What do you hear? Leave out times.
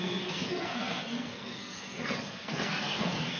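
Electric R/C monster trucks racing, their motors and gears whining, with voices in a large hall.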